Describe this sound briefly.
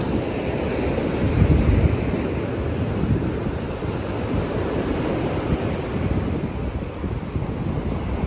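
Small surf waves breaking and washing up a sandy beach in a continuous foamy hiss that swells with each wave.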